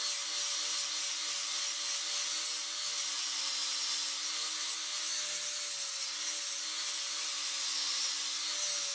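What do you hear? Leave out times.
Angle grinder with a grinding disc running steadily against the steel pane of a hammer head, its pitch wavering a little as it is pressed into the metal.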